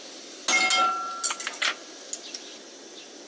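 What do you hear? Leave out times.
Food frying in a hot pan.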